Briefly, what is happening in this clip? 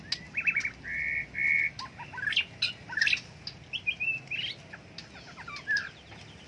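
Several caged white-rumped shamas (murai batu) singing: many short whistled phrases, chirps and trills from more than one bird, sometimes overlapping, with sharp clicks mixed in.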